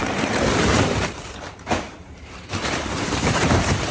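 Crumpled kraft packing paper crackling and rustling as it is pulled out of a cardboard box, in two spells with a short lull about two seconds in.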